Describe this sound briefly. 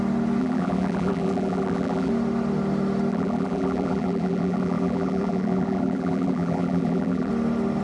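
Engine of a riding zero-turn lawn mower running steadily at working speed as the mower drives across the lawn.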